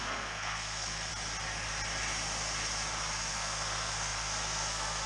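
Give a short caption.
High-pressure drain jetter running steadily: a constant engine hum under the hiss of water spraying from the jetting nozzle.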